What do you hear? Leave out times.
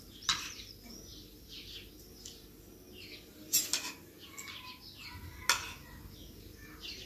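Birds chirping faintly, with scattered sharp clicks and knocks.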